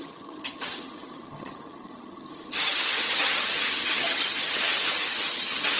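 A plastic shopping bag rustling and crinkling loudly as an item is pulled out of it, starting about two and a half seconds in and running on for nearly four seconds, after a few brief rustles of cloth and bag.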